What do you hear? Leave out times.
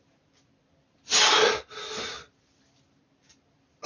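A man breathing hard through a set of heavy barbell back squats.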